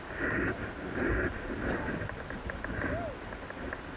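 Two short breath-like rushes close to the microphone, a little under a second apart, then quieter snow-and-wind background with a brief faint squeak near the end.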